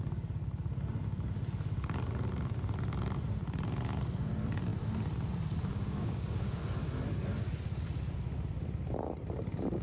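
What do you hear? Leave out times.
ATV engines revving up and down as the quads are driven through a creek, with water splashing and spraying off the wheels.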